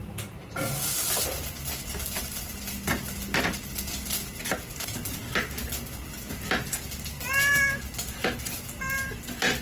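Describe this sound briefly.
Kitchen knife cutting a cucumber on a plastic cutting board.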